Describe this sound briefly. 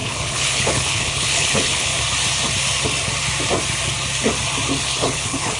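Onion-tomato masala with spice powders sizzling in a non-stick kadai as a wooden spatula stirs it.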